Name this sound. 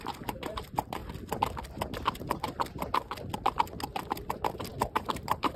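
horse hooves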